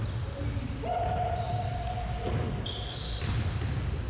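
Basketball game sounds on a hardwood court: the ball bouncing on the floor and short, high-pitched sneaker squeaks, over a steady low rumble.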